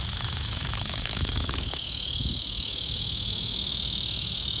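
Steady, high-pitched insect chorus that drones on without a break, with faint low rustling and knocking underneath.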